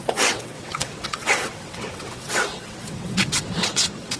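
Scattered short scrapes and clicks on a concrete path as a dog paws and noses at a small crab, claws and shell scratching on the rough concrete, with a few slightly longer scuffs about a second apart early on.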